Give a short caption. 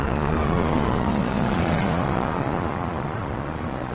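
Street traffic.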